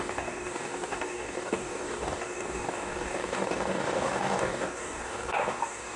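Electric hand mixer running steadily on low speed, its beaters churning a thick condensed-milk filling, with a brief clink a little past halfway.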